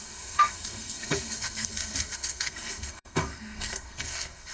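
Spatula scraping and stirring semolina roasting in ghee in a non-stick pan: an uneven rubbing scrape, with a sharp tap about half a second in and knocks against the pan about a second and a half and three and a half seconds in.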